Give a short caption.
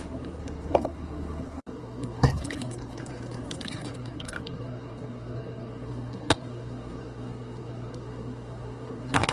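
Milk poured from a small carton into a mug, with a few sharp clicks and knocks, over a steady low hum.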